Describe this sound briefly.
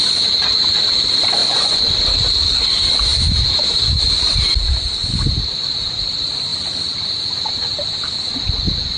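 Steady high-pitched insect drone.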